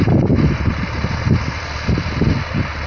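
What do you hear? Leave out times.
A John Deere 5405 tractor's diesel engine running steadily under load while pulling a rotavator through the field, heard from a distance as a low drone.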